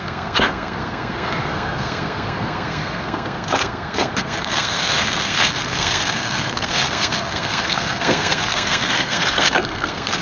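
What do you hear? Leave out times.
Metal camp cookware being handled: a dozen or so sharp clinks and knocks of tongs, pots and handles against a metal table, over a steady background hiss.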